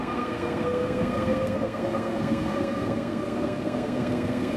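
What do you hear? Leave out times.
Fertagus 3500-series double-deck electric multiple unit pulling out of the station and accelerating.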